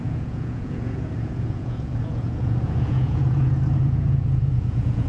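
Low engine rumble of classic cars rolling slowly past in a parade, growing louder about three seconds in as the next car approaches.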